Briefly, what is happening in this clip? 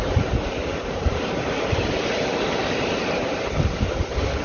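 Blizzard wind buffeting the microphone in uneven low gusts.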